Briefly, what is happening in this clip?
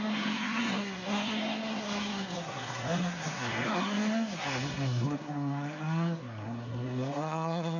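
Rally car engine revving hard as it approaches along a forest stage, its pitch climbing and dropping again and again with gear changes and lifts of the throttle.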